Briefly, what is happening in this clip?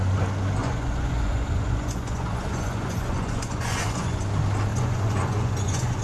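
Diesel dump truck engines idling with a steady low hum, with occasional knocks and a brief high hiss.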